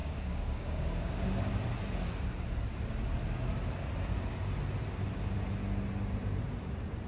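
Steady rumble of road traffic crossing the bridge overhead, engine hum mixed with tyre noise.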